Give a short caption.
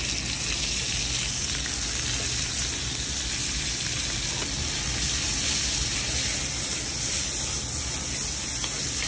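Diced beef sizzling as it sears in a hot skillet over a gas burner, a steady frying hiss.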